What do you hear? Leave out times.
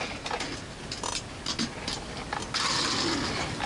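Light clicks and taps of small diecast model cars being handled and set down on a hard floor.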